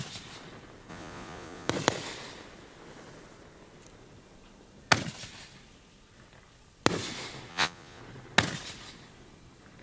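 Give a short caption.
Display fireworks bursting overhead: about eighteen sharp bangs at uneven intervals, each trailing off.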